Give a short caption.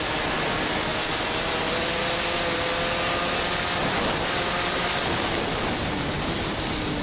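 Superkart engine running hard, very loud, under a heavy rush of wind and road noise.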